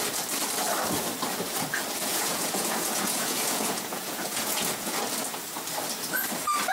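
Akita puppies scuffling and play-fighting, faint scratching and rustling of paws on the sheet-covered floor, with a few short high squeaks from the puppies near the end.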